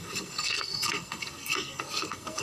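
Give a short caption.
Plastic spinner cap of a pedestal fan being unscrewed by hand from the threaded motor shaft: a run of irregular small clicks and rasps from the plastic threads.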